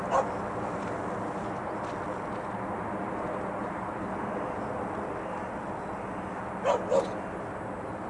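Steady distant rumble of an Airbus A340-300's four CFM56 turbofan engines as the airliner passes overhead. Three short, sharp calls cut through it, one near the start and a close pair about seven seconds in.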